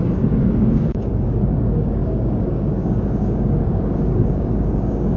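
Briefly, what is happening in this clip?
Steady cabin noise of an Airbus A330-200 in cruise, the engine and airflow sound filling the cabin.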